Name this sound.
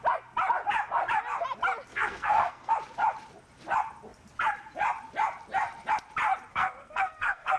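puppy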